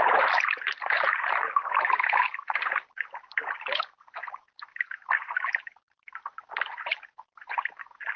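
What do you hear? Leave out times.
Double-bladed kayak paddle dipping into lake water with each stroke.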